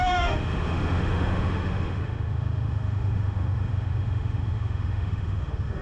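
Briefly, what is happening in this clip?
Motor scooter engine running steadily as it is ridden along a road.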